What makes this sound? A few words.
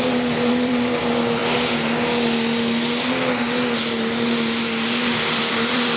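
tractor engine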